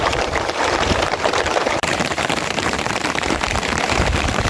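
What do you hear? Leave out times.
Steady rain falling, a dense even hiss of drops.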